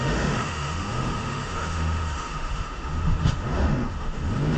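Jet ski engine running at low speed, its pitch rising and falling as the throttle is worked, over the hiss of water and wind, with a brief click about three and a half seconds in.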